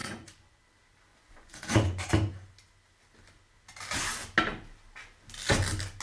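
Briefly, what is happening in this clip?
Old upholstery fabric being ripped and pulled off a sofa's wooden slatted frame by gloved hands.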